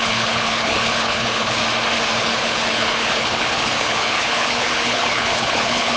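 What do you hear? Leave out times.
Tractor engines running under load with a trailed precision-chop forage harvester picking up and chopping grass, a steady, dense machinery din.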